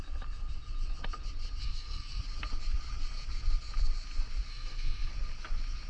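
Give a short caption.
A bicycle ride heard from the bike: wind and rolling noise on the microphone.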